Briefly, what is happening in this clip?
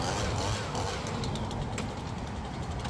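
A motor vehicle engine running steadily.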